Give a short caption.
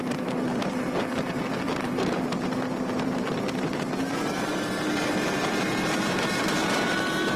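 Supercharged speedboat engine running hard on the water, its pitch stepping up several times as it gains speed. Wind buffets the microphone.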